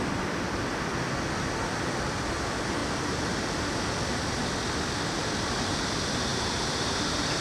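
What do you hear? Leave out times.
Steady city ambience.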